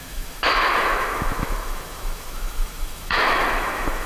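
Two sudden sharp sounds, the first a little over half a second in and the second, crisper one near the end, each fading away over about a second.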